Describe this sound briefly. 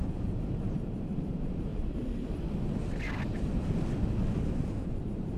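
Wind rushing over a camera microphone in paraglider flight, a heavy steady buffeting.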